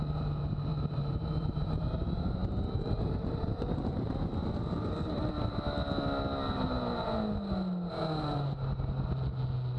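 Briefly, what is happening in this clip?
Sport motorcycle engine running hard on a track lap, its revs rising and falling with the throttle.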